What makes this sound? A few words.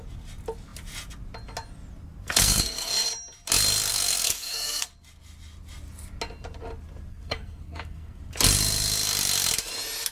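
impact wrench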